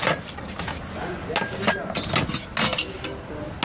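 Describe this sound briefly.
Camping cookware being taken out of a storage crate and set down on its lid: an irregular run of knocks, clatters and clinks of metal and ceramic.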